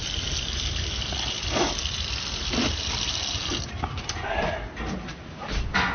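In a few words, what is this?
water tap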